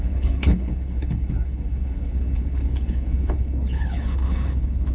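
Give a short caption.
Steady low rumble of a bus's engine and running gear heard from inside the passenger cabin as it drives.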